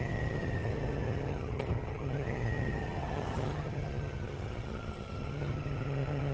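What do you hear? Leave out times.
BMW K1600's inline six-cylinder engine idling.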